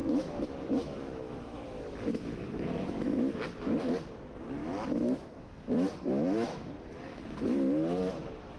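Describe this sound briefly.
Off-road racing dirt bike engine revving up and down over and over as the rider accelerates and backs off, with scattered sharp knocks throughout.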